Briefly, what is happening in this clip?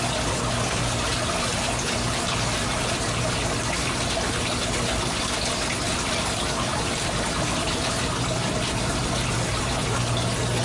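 Water trickling and splashing steadily in an aquaponics grow bed of lava rock, with a few light clicks as rocks are shifted by hand.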